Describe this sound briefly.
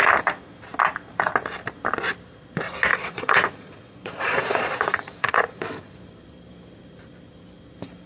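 Chopped baby carrot pieces being pushed off a piece of cardboard and dropping into a plastic dish: several bursts of light taps and cardboard scraping with short pauses between them.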